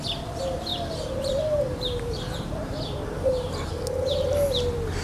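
A dove cooing in low, drawn-out, wavering calls, with small birds chirping repeatedly in the background.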